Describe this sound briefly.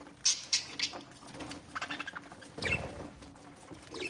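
A flock of budgerigars feeding, chattering in short scratchy chirps and clicks.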